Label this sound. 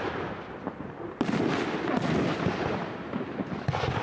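fireworks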